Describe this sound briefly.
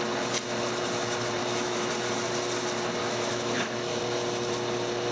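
Drill press running, its twist drill cutting a pilot hole for a 10-24 tap through 3/8-inch mild steel, with a steady hum and a few faint clicks.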